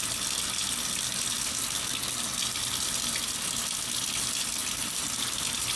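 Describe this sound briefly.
Water running from a tap into a sink.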